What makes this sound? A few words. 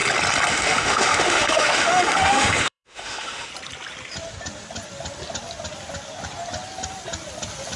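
splashing water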